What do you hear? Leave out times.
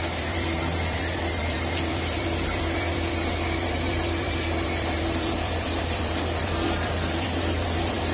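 DAS Swiss-type CNC lathe machining a metal part under flood coolant: a steady hiss of coolant spraying over the machine's hum.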